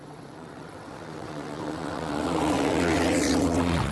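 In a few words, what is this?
diesel truck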